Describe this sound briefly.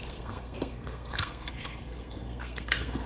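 Close-miked chewing of salad and steak: scattered wet mouth clicks and smacks.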